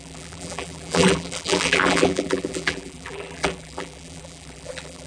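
A sharp snip from side cutters cutting a short piece of insulated wire, followed by a run of light clicks and clatter as small parts and tools are handled on the lathe's metal headstock, then a few faint ticks.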